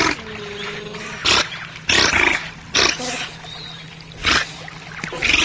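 Wild animal calling: about seven short, loud calls at uneven intervals.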